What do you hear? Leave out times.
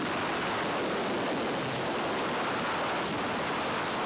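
Steady rushing wind of freefall blasting across a helmet-mounted camera's microphone, an even roar with no break.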